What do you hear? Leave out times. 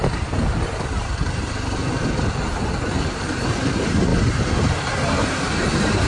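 Low, steady rumble of a moving road vehicle, with wind and road noise.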